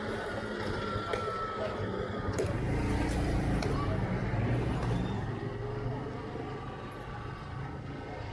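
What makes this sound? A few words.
motorcycle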